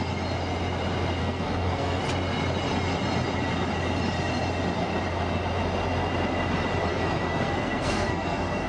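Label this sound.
passenger train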